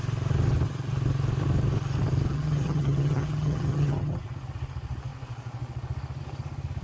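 Motorbike engine running with some clatter as it is ridden; about four seconds in it eases off to a quieter, steadier note.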